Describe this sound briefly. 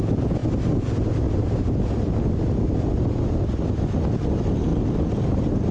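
A vehicle on the move, with steady engine and road rumble and wind buffeting the microphone.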